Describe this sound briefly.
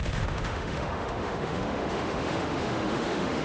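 Rapid crackling and popping from the fire and explosions at the Beirut port, like heavy gunfire.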